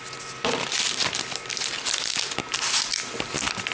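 A Yu-Gi-Oh Stardust Overdrive foil booster pack wrapper crinkling as it is handled, a dense run of crackly rustles starting about half a second in.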